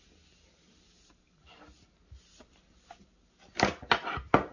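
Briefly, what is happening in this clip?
Handling sounds as a bottle of sweet soy glaze is got ready over the plate.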